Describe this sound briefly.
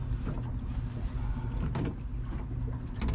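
A fishing boat's motor runs steadily under wind and water noise.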